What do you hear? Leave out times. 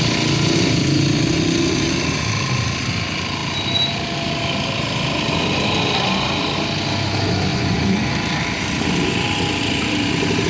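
Busy street noise.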